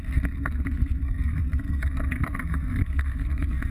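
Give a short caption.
Frame-mounted camera on a Liteville 301 mountain bike picking up heavy wind rumble and tyre noise on dirt and gravel, with scattered clicks and rattles from the bike.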